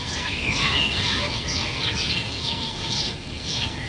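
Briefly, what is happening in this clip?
Morning chorus of many small birds.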